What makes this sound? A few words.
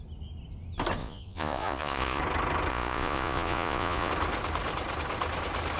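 toy motor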